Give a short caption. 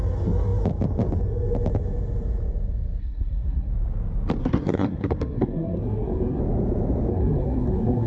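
Aerial fireworks display.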